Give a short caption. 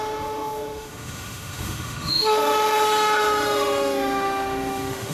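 CC206 diesel locomotive's horn sounding in several long blasts over the noise of the train running; during the third blast the pitch sags slightly.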